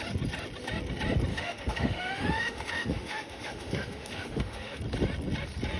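Radio-controlled monster truck driving slowly over gritty asphalt: irregular knocks and crunching from the tyres and chassis, with a brief rising motor whine about two seconds in.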